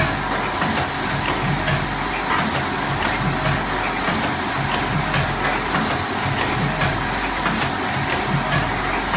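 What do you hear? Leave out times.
C21DX ultrasonic pyramid tea bag packing machine and neighbouring packing machines running together: a steady mechanical clatter of fast repeated clicks over a constant hiss.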